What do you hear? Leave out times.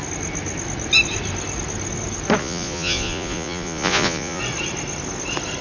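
A night insect chirring steadily at a high pitch in a fast, even pulse.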